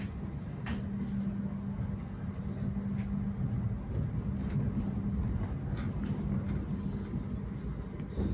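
Passenger train running, heard from inside a coach of the KA Kutojaya Utara: a steady rumble with a constant low hum and a few light clicks and knocks.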